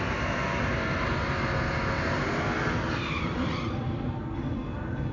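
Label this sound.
race car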